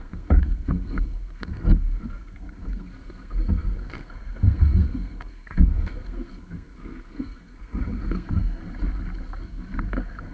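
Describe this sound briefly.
Water rushing and slapping against the hull of a wooden wa'apa outrigger canoe sailing through choppy sea, an uneven low rumble with wind on the microphone. A few sharp slaps of waves against the hull.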